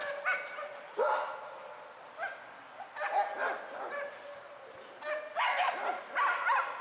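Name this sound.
animal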